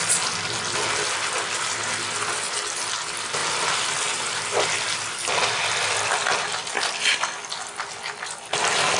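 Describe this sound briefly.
Chili-tomato sambal sizzling and bubbling in a small nonstick frying pan, with clicks and scrapes of a wooden spatula.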